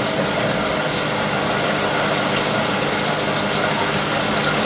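Reef aquarium's water circulation running: a steady hiss of moving water with a low pump hum.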